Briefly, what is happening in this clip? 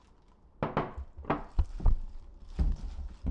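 Plastic-gloved hands handling wet seasoned seaweed into a dish: crinkling of the plastic glove and soft wet squishing.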